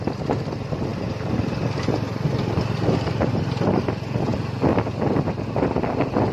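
Engine of an open-sided passenger vehicle running steadily as it drives along a road, with wind buffeting the microphone and scattered small knocks from the ride.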